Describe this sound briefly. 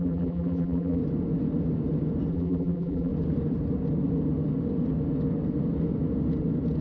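Steady cabin noise of an Airbus A320 in flight, heard from a window seat beside the wing: an even low rumble of the jet engines and rushing air that does not change.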